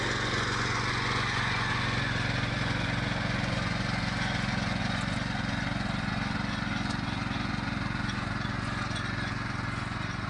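Datsu walk-behind rotary tiller's engine running steadily under load as its tines work the soil, growing gradually fainter as it moves away.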